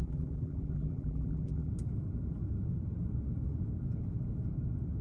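Steady low rumble of engine and airflow noise inside an Airbus A330-900neo's cabin during the approach with flaps extended. The engines are Rolls-Royce Trent 7000s. Two faint clicks come about one and a half seconds in.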